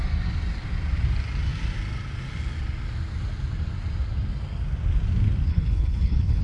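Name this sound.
golf driver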